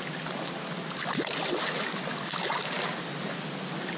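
Creek water splashing and sloshing around a landing net as a hooked steelhead is brought to it, in short splashes about one and a half and two and a half seconds in, over a steady low wash of water.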